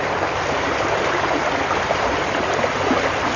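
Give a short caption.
Small trout stream running fast over rocks in a shallow riffle: a steady, even rushing and splashing of water.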